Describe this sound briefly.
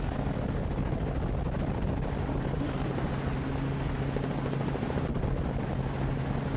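Helicopter in steady flight, heard from on board: rotor and engine noise with an even low hum that holds one pitch.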